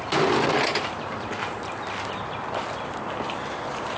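A hard drum case being shoved into a stack of cases in a van's cargo area: a quick cluster of knocks and a scrape lasting about half a second, shortly after the start, then only faint outdoor background.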